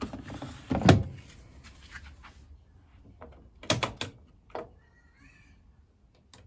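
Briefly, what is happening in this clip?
Bosch WFCX 2460 front-loading washing machine washing a blanket: irregular thuds and knocks as the drum turns, over a faint low hum.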